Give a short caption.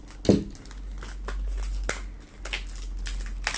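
Plastic shrink-wrap on a CD jewel case being slit with a knife and peeled off: a run of crinkling and crackling film.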